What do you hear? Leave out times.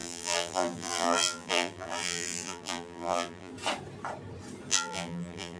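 A metal spoon stirs thick cooked toor dal and spices in a metal kadhai, scraping and clinking against the pan in irregular strokes.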